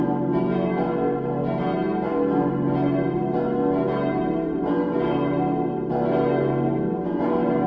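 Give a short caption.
Full peal of four 1922 cast-steel church bells, tuned B, D, E and F-sharp, swinging and striking in a continuous, overlapping, irregular pattern. The deep B bell stands out, and the D bell's clapper has long struck mostly on one side, which the uploader blames on unfavourable tuning and voicing.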